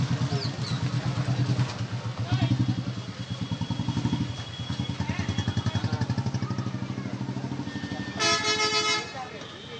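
A vehicle engine idling close by with a fast, even throb, and a vehicle horn honking once for just under a second near the end.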